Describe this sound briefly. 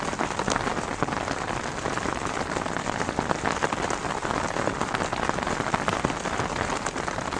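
Heavy rain pattering steadily and densely on the tent fabric, heard from inside the tent.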